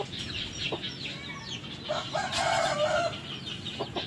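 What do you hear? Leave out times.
Chickens clucking in the background, with a steady stream of rapid high chirps.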